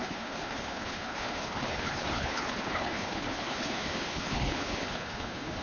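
Strong wind rushing steadily through trees, a continuous surf-like noise with no breaks.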